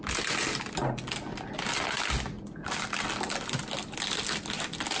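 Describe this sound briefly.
Crinkly plastic cookie wrapper being handled and cut open with scissors: a dense run of crackling and clicking.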